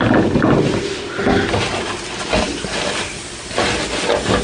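A hand rustling and spreading wood shavings in a plastic cage tray, with scattered light knocks and clicks from the plastic and wire of the cage.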